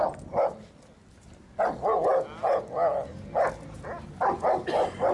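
A dog barking repeatedly in short, loud barks: a few barks, a pause of about a second, then a quicker run of about a dozen.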